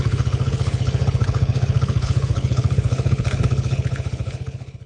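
Small scooter engine idling with a steady, rapid low pulse, fading out near the end.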